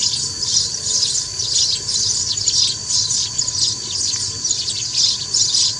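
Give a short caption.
Sparrows chirping rapidly and continuously, a dense chatter of many overlapping high calls.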